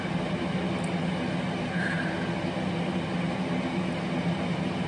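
Steady low hum with an even hiss: the room tone of a small room, with no other event standing out.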